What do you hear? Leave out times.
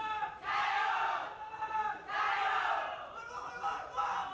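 A team of lion dancers shouting together in unison.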